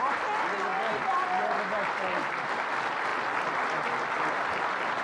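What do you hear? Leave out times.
Audience applauding, a dense, even clapping that holds steady throughout.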